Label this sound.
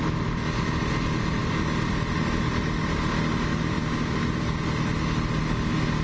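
motorcycle engine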